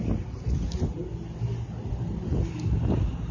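Low, steady drone of a boat's engine running underway.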